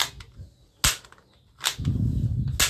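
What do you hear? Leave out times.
Plastic toy pistol being cocked and dry-fired by hand.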